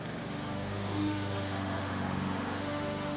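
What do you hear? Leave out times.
Gasoline walk-behind lawn mower's small engine running steadily.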